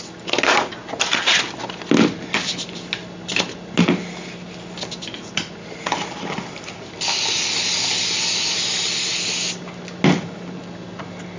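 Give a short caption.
Spring clamps and a sheet of wet-dry sandpaper being handled on a granite sharpening slab.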